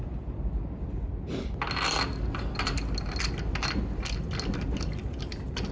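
A metal tool clinking and tapping against the crankshaft hub and front seal in a BMW M52 engine's timing cover. The irregular, ringing metallic clicks come a few times a second and start about one and a half seconds in.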